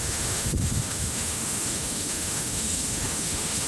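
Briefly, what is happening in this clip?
Steady spray of a water jet hitting lumps of native copper on a wire-mesh screen, washing off the residue of processing to reveal the copper.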